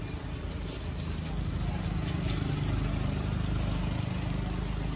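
Small engine, likely the parked motorbike's, running steadily close by as a loud low rumble, with indistinct voices in the background.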